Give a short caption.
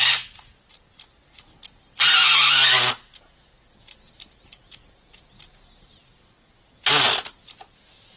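Cordless drill run in four short bursts into a wooden fence rail at a post. The first run winds up in pitch.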